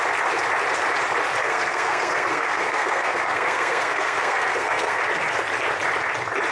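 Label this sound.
audience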